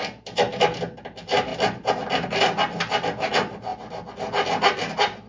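Hand file rasping in quick back-and-forth strokes, with a couple of short pauses. It is scraping paint from the inside of bolt holes in the truck's sheet metal to bare metal for welding.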